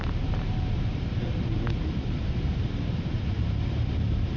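Irizar i6S Efficient coach heard from inside the passenger cabin as it pulls away: a steady low engine and road rumble, with a few light ticks in the first two seconds.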